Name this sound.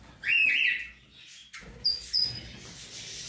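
parrot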